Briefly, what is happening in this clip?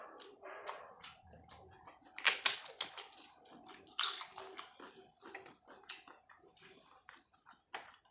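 Wet squishing and smacking of fingers mixing rice with dal and gobi masala on a plate, in many short sticky sounds, mixed with close-up chewing of mouthfuls.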